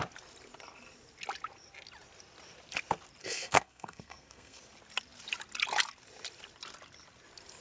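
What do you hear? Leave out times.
Muddy water sloshing and splashing as hands grope through a small water-filled hole in the ground, in irregular sudden splashes.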